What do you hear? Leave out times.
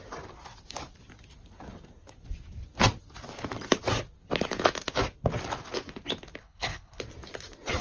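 Hands squishing and stretching glossy slime.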